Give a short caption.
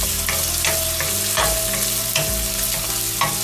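Chopped onion and tomato sizzling in hot oil in a stainless steel kadai, being sautéed until the tomatoes soften.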